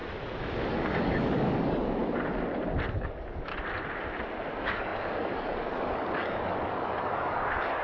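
Sea waves breaking and washing over a pebble beach in a steady noise of surf, with a few sharp clicks of stones in the middle and wind buffeting the microphone.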